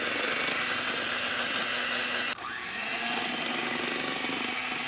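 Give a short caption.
Hinano electric hand mixer running steadily, its beaters whipping egg whites in a stainless steel bowl.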